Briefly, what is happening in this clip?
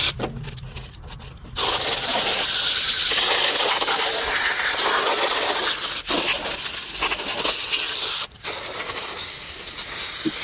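Water spraying hard from a garden hose spray nozzle, washing down the fins of a heat pump's outdoor condenser coil: a steady hiss and splash that stops briefly several times and starts again.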